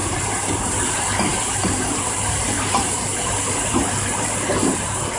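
Chicken and kabocha squash sizzling in miso sauce in a nonstick frying pan: a loud, steady hiss with a few faint clicks from a wooden utensil stirring them.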